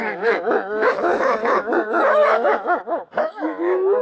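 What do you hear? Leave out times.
A wolf pack calling together.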